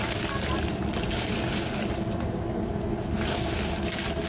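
Plastic bubble mailer being handled and worked open, giving a few faint crinkles and crackles over a steady low room hum.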